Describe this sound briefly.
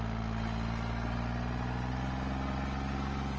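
New Holland 3630 tractor's three-cylinder diesel engine running hard at high revs, pulling an eight-foot super seeder through the soil; the engine, which the owner has had modified, holds its speed under the load without bogging down.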